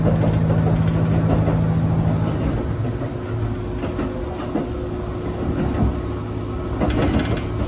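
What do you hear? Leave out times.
KiHa 75 diesel railcar running, a steady low engine hum with scattered clicks and knocks.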